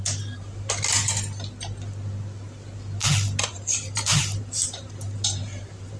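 Clicks, taps and light scraping of a stainless-steel battery-operated pepper grinder being opened and its batteries handled. Several short sharp clicks come spread through, over a steady low hum.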